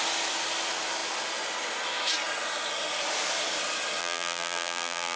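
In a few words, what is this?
CNC router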